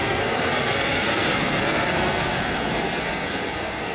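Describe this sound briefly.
Airliner flying low overhead.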